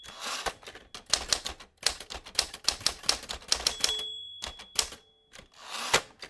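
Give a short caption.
Manual typewriter typing: runs of rapid key strikes.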